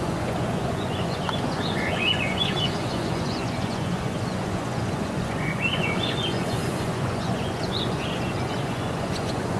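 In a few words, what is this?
bird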